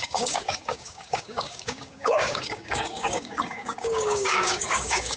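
Dogs vocalizing while they play: a sharp yelp about two seconds in, then a long whine that falls slightly in pitch near the end.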